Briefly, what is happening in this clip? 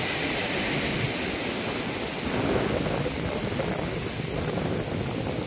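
Heavy surf breaking on a beach, with wind blowing across the microphone.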